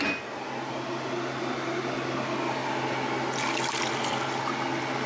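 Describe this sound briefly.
Soaked sweet rice poured from a bowl into a steel pot of simmering chicken broth, with liquid sloshing and splashing.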